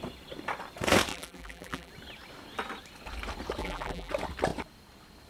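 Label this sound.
pigs feeding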